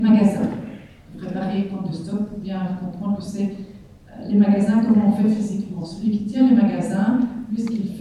Ottignies-Louvain-la-Neuve, Belgique - A course of accounting
A course of accounting in the Agora auditoire.
Ottignies-Louvain-la-Neuve, Belgium, 11 March 2016